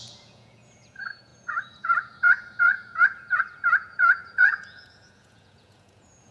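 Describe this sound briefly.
Wild-turkey yelping.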